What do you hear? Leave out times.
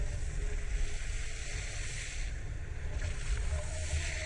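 Heavy wind buffeting on a camera microphone, with hissing surges of spray and splashing, as an inflatable banana boat is towed fast across choppy sea.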